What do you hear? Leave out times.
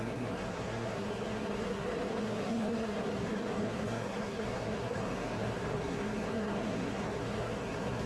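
Melag Vacuclav 31B steam autoclave running a test cycle: a steady mechanical hum with several unchanging tones, no starts or stops.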